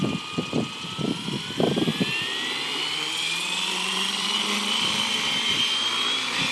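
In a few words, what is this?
RC helicopter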